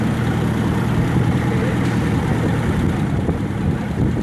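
Gasoline engine on a test stand running steadily at idle during a tune-up.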